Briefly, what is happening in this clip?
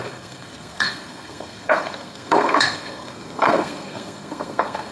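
Silicone spatula stirring and scraping sticky caramel-coated popcorn in a stainless steel saucepan while the popcorn is scraped out onto a baking mat.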